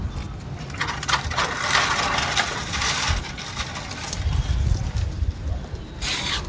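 Okra plants' leaves and stems rustling as they are handled and the pods picked, in a few uneven bursts, with a short sharper burst near the end.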